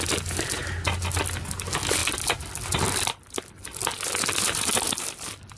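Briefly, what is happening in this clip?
Plastic shrink wrap being torn and peeled off a DVD case, crinkling and crackling unevenly.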